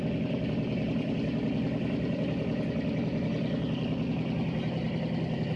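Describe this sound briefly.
Fishing boat's engine running steadily and loudly, with a fast, even pulsing beat.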